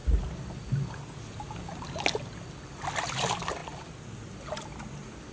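Hands groping and sloshing in shallow muddy water: a few faint splashes and trickles between about one and a half and four and a half seconds in, after two soft low thumps near the start.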